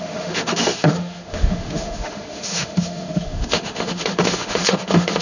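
Flush-cut saw rasping back and forth across wood, cutting protruding wooden screw-hole plugs flush with a plywood floor, in a run of short quick strokes that come thickest in the second half.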